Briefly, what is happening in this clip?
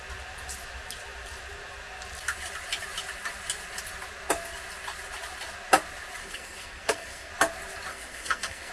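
Metal spoon stirring thick sauce in a stainless steel bowl: light scraping and ticks.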